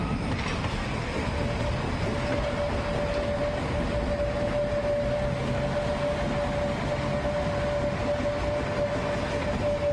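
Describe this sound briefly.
Narrow-gauge diesel railcar 187 012 running past at close range, its wheels rumbling and clattering over the rail joints.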